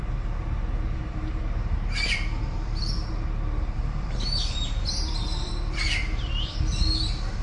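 Birds calling: short high chirps and down-slurred calls, scattered about two, three and five to seven seconds in, over a steady low rumble.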